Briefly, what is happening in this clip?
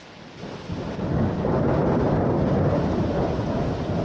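Steady heavy rain.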